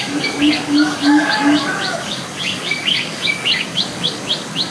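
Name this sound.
bird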